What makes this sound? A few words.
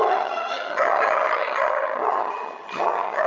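dog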